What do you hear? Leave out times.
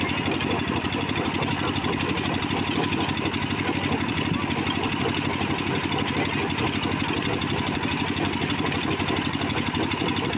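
Large belt-driven band saw running steadily while logs are fed through it, with a fast, even mechanical chugging.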